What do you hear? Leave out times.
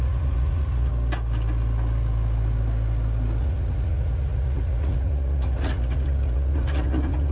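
Sany excavator's diesel engine running steadily, with scattered sharp knocks and clanks.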